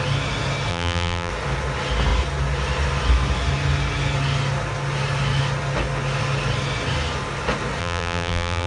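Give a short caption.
iRobot Roomba 620 robot vacuum running while it cleans up rolled oats.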